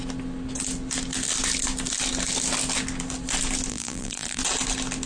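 Foil wrapper of a chrome baseball card pack crinkling and tearing as it is opened by hand, a run of crackles starting about half a second in.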